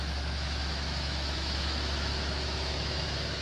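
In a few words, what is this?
truck engine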